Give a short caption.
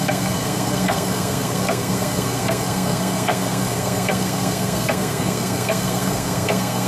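3.5-inch high-density floppy drive formatting a disk.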